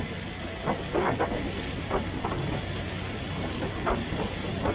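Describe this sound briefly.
Small fishing boat underway, its outboard motor running steadily under irregular knocks and slaps of the hull against the chop.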